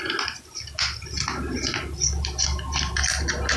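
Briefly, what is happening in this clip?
Small screwdriver turning a screw in a metal and plastic spinning reel's body, with many small sharp clicks as the tip works the screw and the reel is handled.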